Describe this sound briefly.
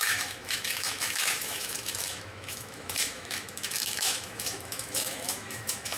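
Packaging around a baseball bat being torn open and crinkled by hand: a run of irregular crackling bursts.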